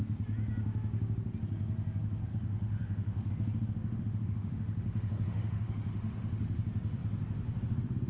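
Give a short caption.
Busy street ambience: motorbike traffic running by, with a steady low hum underneath and people talking in the background.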